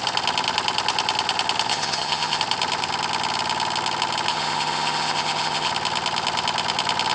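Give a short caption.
Wilesco D6 model steam engine running at its normal operating speed: the single-acting oscillating (wobbler) cylinder chuffs in a fast, even beat as the flywheel spins.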